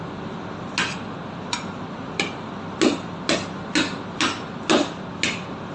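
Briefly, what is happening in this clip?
Metal spoon knocking against a stainless steel bowl while mashing boiled potatoes.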